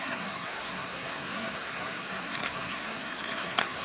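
Soup in a pot coming to the boil: a steady bubbling hiss with a few small sharp pops, the loudest near the end.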